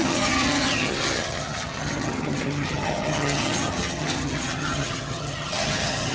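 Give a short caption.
Engine and propeller of a large radio-controlled aerobatic model plane in flight.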